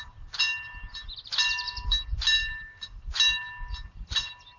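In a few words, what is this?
crossing bell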